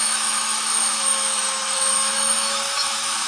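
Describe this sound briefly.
Corded electric drill drilling.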